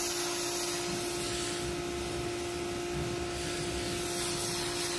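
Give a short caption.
High-pressure car-wash spray wand blasting water onto a car, a steady hiss with a steady hum underneath.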